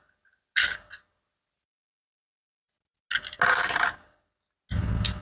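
Metal housing of a Kemei hair trimmer being prised apart by hand, its parts clicking and clinking against each other: one small click about a second in, a quick run of bright metallic clinks at about three and a half seconds, then a duller knock near the end.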